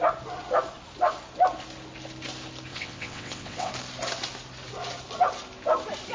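Dog barking as it runs an agility course: four quick sharp barks in the first two seconds, then four more near the end.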